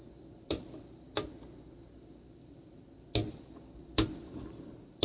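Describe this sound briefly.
Rotary selector switches on a vintage Mercury Model 1600 audio generator clicking from position to position as the knobs are turned: about nine short, sharp clicks at uneven intervals.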